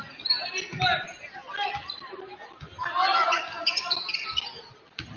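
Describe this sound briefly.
A basketball being dribbled on a hardwood gym floor, short thumps at uneven intervals in an echoing gym.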